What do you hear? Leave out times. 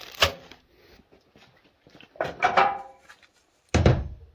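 Plastic packaging crinkling as a bag of screws is opened.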